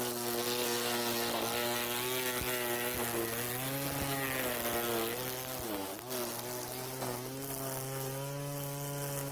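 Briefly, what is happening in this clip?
Ozito 18V cordless grass trimmer starting abruptly and running with a steady electric-motor whine over a hiss; its pitch sags briefly several times as the spinning line bites into grass.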